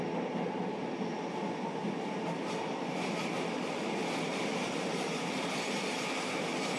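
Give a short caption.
Onboard running sound of a JR Kyushu 305 series electric train with Toshiba permanent-magnet synchronous traction motors, heard from inside the motor car: a steady rumble of wheels on rail with thin whistling tones from the drive and wheels.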